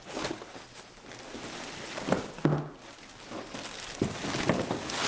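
Clear plastic bag wrapped around a stroller crinkling and rustling as it is handled and lifted out of a cardboard box, irregular, with a few louder crackles about halfway through.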